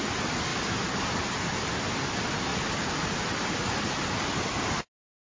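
Rushing river water, a steady, even roar of whitewater over rocks, which cuts off abruptly about four and a half seconds in.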